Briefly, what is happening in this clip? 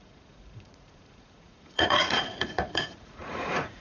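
Metal palette knife spreading whipped cream over a cake, soft and faint.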